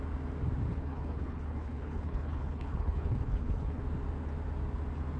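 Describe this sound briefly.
Steady low machinery hum with several held tones and a low rumble under it. Light metallic clicks from small parts being handled: a couple on their own.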